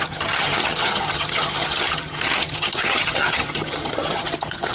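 Parchment paper crinkling in irregular bursts as hands press and fold it into a metal baking pan.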